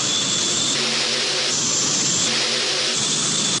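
Multi-engine pulling tractor with several V8 engines running flat out under load during a pull, a loud steady engine noise that cuts off abruptly near the end.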